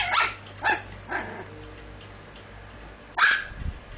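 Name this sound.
puppy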